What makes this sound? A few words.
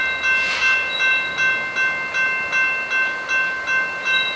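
crossing bell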